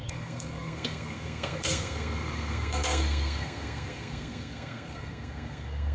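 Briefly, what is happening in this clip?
Kitchenware being handled: four sharp clinks and knocks spread out.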